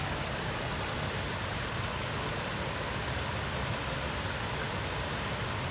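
Steady rushing and splashing of a small waterfall pouring over rocks into a koi pond.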